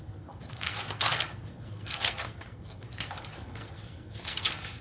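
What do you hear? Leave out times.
Bible pages being leafed through: soft, irregular rustles of thin paper over a low steady hum.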